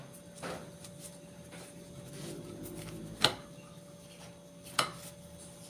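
Thin lumpia wrappers being peeled apart by hand and laid on a plate: soft papery rustling with four short sharp taps, the loudest about three seconds in, over a faint steady hum.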